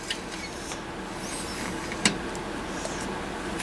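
Steady electrical hum from a variac and the tube power supply it feeds, with a couple of light clicks as the variac knob is turned down.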